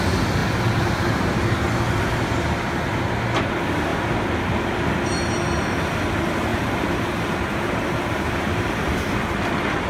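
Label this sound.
roll-forming machine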